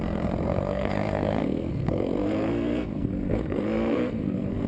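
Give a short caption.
Dirt bike engine heard close up from the rider's helmet, revving up and down over and over as it is ridden along a rough forest trail, its pitch rising and falling with the throttle. Occasional knocks and rattles come from the bike over bumps.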